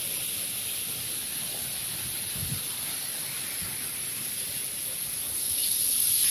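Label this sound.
waterfall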